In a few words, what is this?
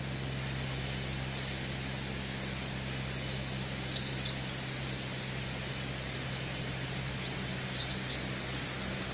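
vehicle engine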